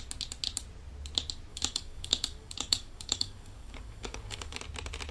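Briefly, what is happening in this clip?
Long fake nails tapping and scratching on a plastic shower-gel bottle.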